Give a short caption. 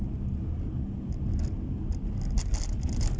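Car driving on a snow-packed road, heard from inside the cabin: a steady low rumble of engine and tyres, with a light irregular crackle over it.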